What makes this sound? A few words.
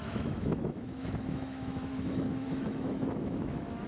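race car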